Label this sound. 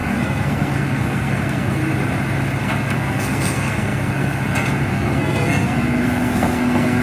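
machine engine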